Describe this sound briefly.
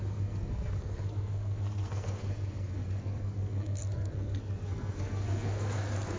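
Sea waves washing against jetty rocks under a steady low hum of wind buffeting the microphone.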